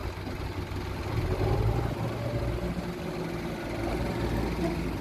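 Diesel engine of heavy earth-moving machinery running steadily, a little louder about one and a half seconds in.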